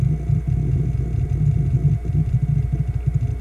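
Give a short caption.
Fujitsu G1 AV MEA3320BT hard drive working through an operating-system boot. Its heads seek in rapid, irregular chatter over the steady hum of its 3,600 RPM fluid-bearing spindle. The chatter comes in two long stretches with sparser clicks between.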